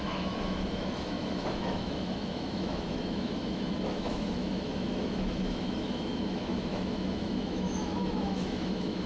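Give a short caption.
Diesel railcar running over jointed track, its wheels clicking regularly over the rail joints.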